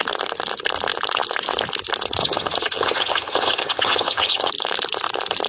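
A thin stream of water pouring from a miniature hand pump's spout into a small water tub, a steady splashing trickle.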